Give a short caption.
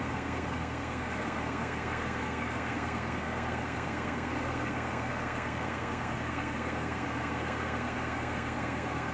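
Heavy diesel engine idling steadily, a constant low drone that stays at one speed throughout.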